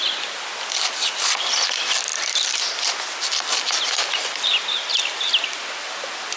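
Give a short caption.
A kitchen knife cutting the rind off a whole pineapple.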